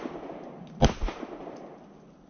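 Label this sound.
pistol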